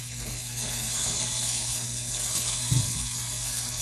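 Pancake batter sizzling in a hot frying pan, a steady hiss that grows louder about a second in.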